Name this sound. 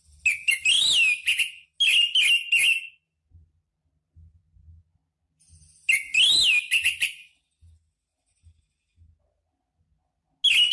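thrush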